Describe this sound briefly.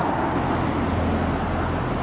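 Tosaden streetcar running, a steady rumble with a low hum that shifts in pitch now and then.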